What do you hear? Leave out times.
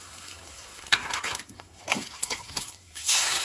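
Water sloshing and splashing as raw pork intestines and offal are washed by hand in a metal basin.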